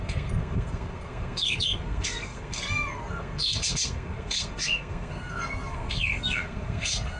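Newborn kittens mewing, a string of thin, high squeaks and cries from several of them at once, some of the cries rising and then falling in pitch.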